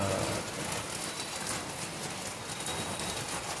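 Steady heavy rain falling, an even hiss with scattered pattering drops.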